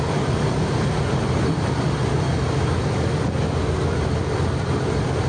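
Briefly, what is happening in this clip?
English Electric 12CSVT diesel engine of Class 37 locomotive 37263 running steadily and loudly.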